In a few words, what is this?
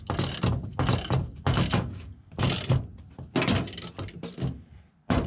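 ratchet wrench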